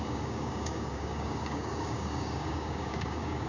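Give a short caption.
JCB backhoe loader's diesel engine running steadily under load as the backhoe digs soil.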